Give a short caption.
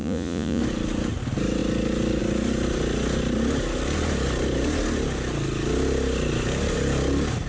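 Dirt bike engine running on a trail ride, its pitch rising and falling as the throttle is worked.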